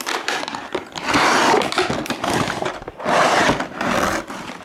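Cardboard box and paper packaging being handled and opened: two longer stretches of rustling and scraping, with taps and knocks between.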